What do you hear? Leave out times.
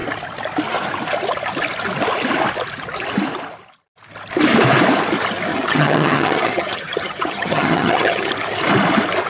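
Steady rushing noise of sea surf on an open beach.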